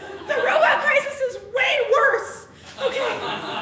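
A woman's voice, excited talking broken up with chuckling laughter.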